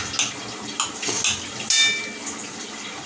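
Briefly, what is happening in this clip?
Metal spoon clinking and scraping against a plate while mixing rice with chili paste, in scattered light taps.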